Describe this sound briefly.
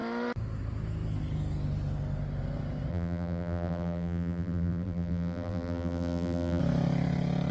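Motorcycle engines passing one after another through a hairpin bend, their pitch rising as each accelerates out of the curve.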